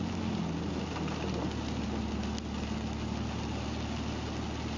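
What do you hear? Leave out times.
Car driving on a rain-soaked road, heard from inside the cabin: a steady low engine hum over tyre hiss and rain on the windshield.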